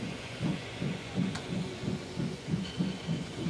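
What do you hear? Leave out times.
Class 52 2-10-0 steam locomotive pulling away.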